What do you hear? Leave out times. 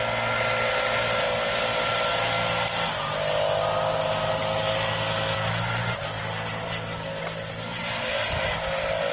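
Stihl BR 600 backpack blower engine running steadily, blowing cut hay across a steep meadow.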